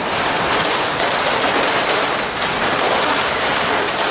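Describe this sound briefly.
Hail storm: hailstones and rain pelting the house and patio in a dense, steady clatter of many small hits over a rushing hiss, heard through the window glass.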